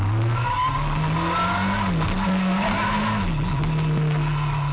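Suzuki sport motorcycle engine running hard at speed, heard close from the handlebars: the revs climb, drop sharply and briefly twice, about two and three and a half seconds in, then hold steady.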